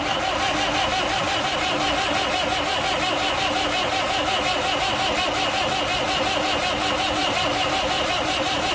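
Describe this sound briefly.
Starter motor cranking the Saviem SG-2's replacement diesel engine, which turns over steadily but does not catch.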